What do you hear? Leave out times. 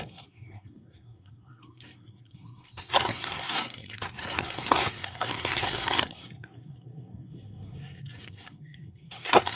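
A sun-dried lump of red dirt, made of red brick soil, sand and water, being crushed and crumbled by hand in a tub of water.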